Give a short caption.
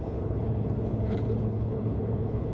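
Steady drone of an airliner's jet engines and airflow heard inside the cabin during flight, with a constant low hum and a few steady tones. A few faint clicks sound now and then.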